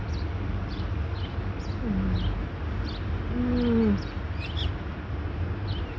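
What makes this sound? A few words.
bird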